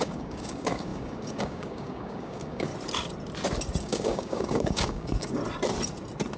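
Ice axe picks and crampon points striking wet waterfall ice in irregular sharp knocks, about one or two a second, as a climber works up the ice.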